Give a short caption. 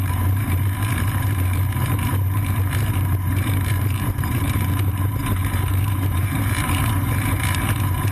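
Loud, steady rumble of wind buffeting a seat-post-mounted GoPro Hero 2's microphone while cycling, mixed with road and tyre noise through the bike, with a few faint knocks from bumps.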